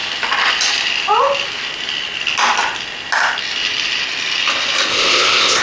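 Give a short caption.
Battery-powered Thomas TrackMaster toy engine running along plastic track with a steady whirring hiss, broken by several sharp clicks and knocks of plastic track pieces.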